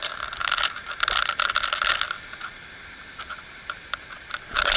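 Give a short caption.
Underwater: a fishing rig and its camera dragging and bumping over a shell-covered river bottom, heard as bursts of clicking, crackling scrapes.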